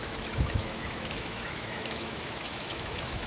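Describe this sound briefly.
Wind buffeting the microphone in short low rumbles, several times, over a steady outdoor hiss.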